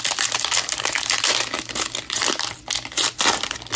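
Trading-card pack wrapper being torn open and peeled back, crinkling and crackling throughout, with sharper crackles about two and a half and three and a half seconds in.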